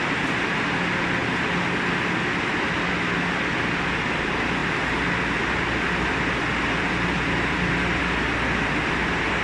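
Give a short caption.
Steady rushing ambience of a high-speed train station platform, with a low hum that comes and goes.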